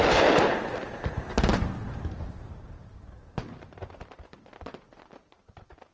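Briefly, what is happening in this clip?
Aerial firework bursting with a loud bang.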